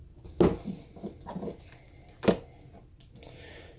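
Tarot card being turned over and laid down on a cloth-covered table: faint rustling of the card, then a single sharp tap as it lands about two and a half seconds in.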